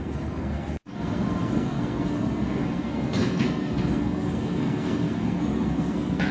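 Steady low mechanical hum, with a couple of short clinks.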